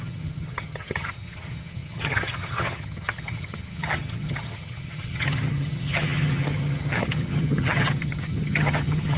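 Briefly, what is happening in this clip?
Small off-road engine working hard up a rocky hill climb.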